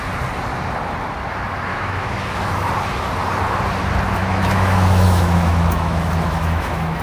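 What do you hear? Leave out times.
A motor vehicle passing.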